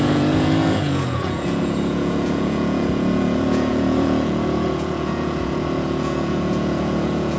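Motorcycle engine running on the move, its pitch dropping about a second in and then holding steady.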